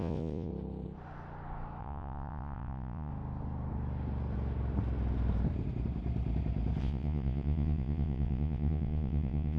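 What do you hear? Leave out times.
Sport motorcycle engine running at speed on the road, loud and steady.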